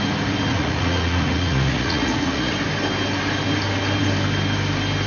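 Front-loading washing machine running in its final spin stage: a steady low motor hum with a faint high whine over it.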